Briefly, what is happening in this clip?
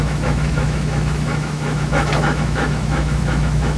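German Shepherd panting with its tongue out.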